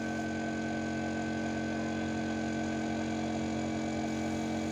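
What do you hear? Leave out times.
Air compressor running steadily, a constant hum with a high whine, under the hiss of a compressed-air spray gun spraying PU sealer.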